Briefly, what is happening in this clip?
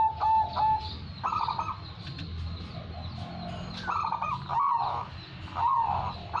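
Zebra dove (perkutut) cooing.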